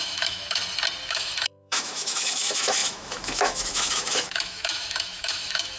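Clock ticking, about three ticks a second, broken in the middle by a couple of seconds of scrubbing on wood as the old finish is stripped off with chemical stripper, with a single knock about three and a half seconds in.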